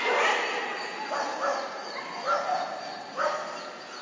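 Dog barking repeatedly, a run of short high-pitched barks with pauses between them.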